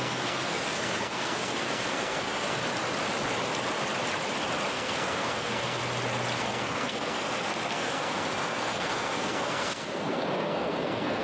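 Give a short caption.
River rapids rushing, a loud steady roar of white water.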